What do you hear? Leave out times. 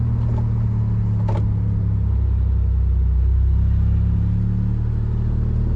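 Maserati MC20 Cielo's twin-turbo Nettuno V6 under way, heard from the cabin.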